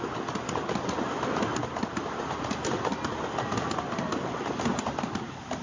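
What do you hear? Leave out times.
Miniature-railway carriages rolling past on 7¼-inch-gauge track, wheels clicking rapidly over the rail joints.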